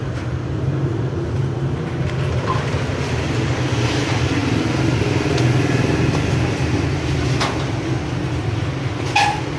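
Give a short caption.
Steady low background rumble, like distant road traffic, with a few brief clicks.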